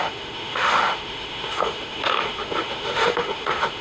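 Small toy pieces being handled and set down on cardboard and plastic: scattered light taps, clicks and rubbing, with a quick cluster of clicks a little over two seconds in.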